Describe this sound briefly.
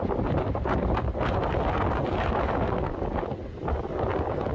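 Strong, gusty storm wind buffeting the microphone, with heavy surf breaking on the shore underneath.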